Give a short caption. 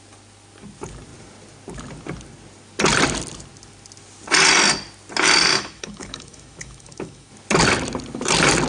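No.4 hand fly press working on a 4 mm steel gate hinge.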